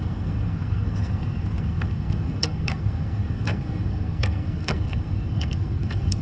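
Open-end steel wrench clicking against the cable-clamp nut of a Shimano Altus rear derailleur as it is fitted on and worked to loosen the nut. There are about ten scattered light clicks over a steady low background rumble.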